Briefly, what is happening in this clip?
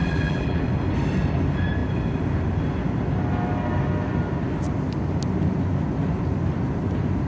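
Long, heavy loaded stone freight train rolling past with a steady rumble of wagons. High-pitched wheel squeal and grinding from the wagon wheels comes and goes on top of it throughout.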